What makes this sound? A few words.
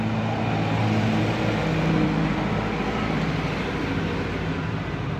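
engine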